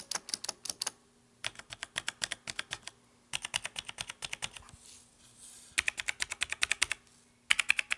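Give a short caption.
Typing on a Logitech G613 mechanical keyboard's Romer-G tactile switches, key presses coming in quick runs with short pauses between. The keys are not clicky, lacking the sharp click of a typical blue switch. Picked up with a clip-on microphone held right over the keys.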